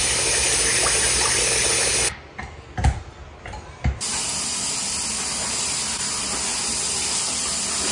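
Bathroom faucet running water into the sink basin. It breaks off briefly about two and a half seconds in, with two knocks, then runs steadily again while a cloth is rinsed under the stream.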